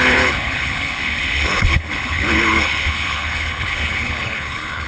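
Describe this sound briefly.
Dirt bike engine revving up and down over and over as it is ridden hard around a rough dirt track, with rushing wind noise and a few sharp knocks from bumps.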